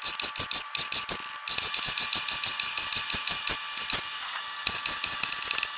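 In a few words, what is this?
paint scraper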